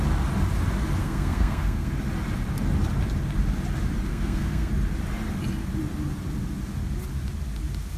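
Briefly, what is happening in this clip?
Car driving along, heard from inside the cabin: a steady low rumble of engine and tyres on the road that rises and falls slightly.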